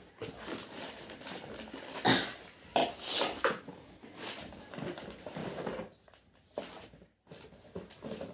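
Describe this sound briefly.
Cardboard box flaps and plastic-bagged mixer jars being handled: irregular rustling, scraping and crinkling.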